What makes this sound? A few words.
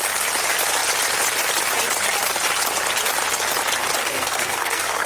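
crowd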